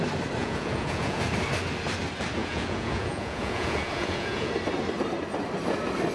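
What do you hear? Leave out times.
Freight train cars rolling past at close range, steel wheels clattering and rumbling over the rail joints, with a steady loud noise and some squealing from the wheels and brakes as the train slows on the downgrade.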